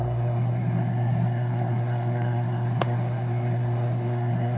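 Microwave oven running: a steady low hum with a whir over it.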